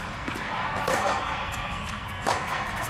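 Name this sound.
tennis ball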